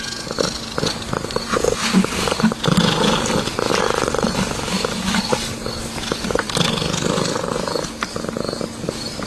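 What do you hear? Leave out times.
Ragdoll cat purring while being stroked.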